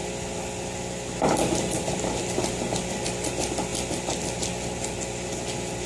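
Guinea pig eating leafy greens: a sharp knock about one and a half seconds in, then quick, irregular small crunching clicks of chewing.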